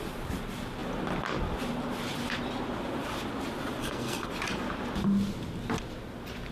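Flip-flops slapping on a tiled floor and stairs as someone walks, with scattered knocks and handling noise; the loudest knock, about four and a half seconds in, carries a brief low tone.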